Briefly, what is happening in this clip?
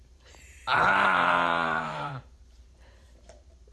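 People laughing.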